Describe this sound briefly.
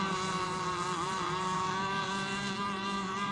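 Several radio-controlled racing boats running flat out together, their high engine whine wavering in pitch as they race. The sound slowly fades as the boats move away.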